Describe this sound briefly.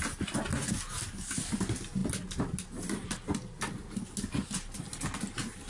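A puppy playing with a cardboard box and a plush toy on a tile floor: irregular scrapes, taps and cardboard rustling, with small sounds from the dog itself.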